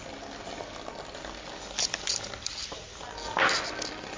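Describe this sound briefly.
Bristlebot, a toothbrush head shaken by a small vibration motor, buzzing and rattling its bristles across a wooden tabletop in a steady fizz. A few sharp knocks break in.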